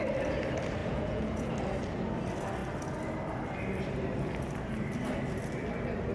Uni, Salzburg, Österreich - In einem Torbogen
Stimmen, Schritte, Passage eines Velos. Jemand telefoniert.